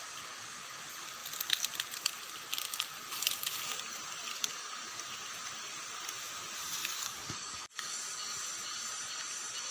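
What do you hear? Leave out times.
Steady outdoor ambience of insects trilling over a low hiss.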